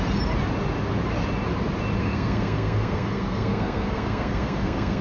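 Transjakarta bus idling at the platform, its engine giving a steady low hum over general traffic noise.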